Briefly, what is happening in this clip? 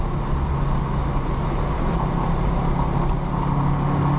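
Car engine pulling at about 4,000–5,000 rpm at speed, heard from inside the cabin over steady road and wind noise. The engine note holds fairly even with small dips and rises as the throttle is eased and reapplied.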